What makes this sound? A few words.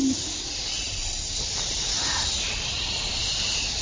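swishing hiss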